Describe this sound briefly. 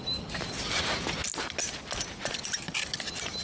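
Hatchet chopping and splitting a dry branch on a tree-stump chopping block.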